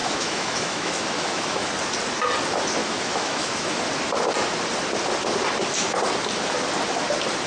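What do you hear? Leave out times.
Plastic air cleaner housing being handled and fitted onto a Predator 670 V-twin engine.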